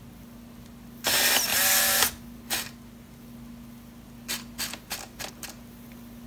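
Minolta 7000 AF's shutter firing followed by about a second of whirring from its built-in film-advance motor, then a single click. A little later comes a quick run of six small clicks, and right at the end another shutter release with motor wind begins.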